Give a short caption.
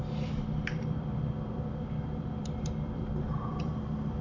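Scattered clicks of a computer mouse and keyboard, about a dozen, several coming in quick pairs, over a steady low hum of room and microphone noise.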